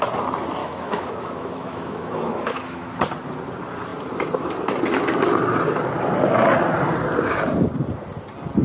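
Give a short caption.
Skateboard wheels rolling over concrete skate-park ramps and flats, with several sharp clacks of the board hitting the concrete.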